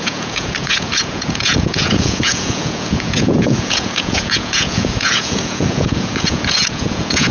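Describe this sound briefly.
Wood fire in a stone hearth crackling.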